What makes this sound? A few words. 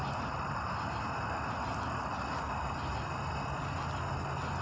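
crickets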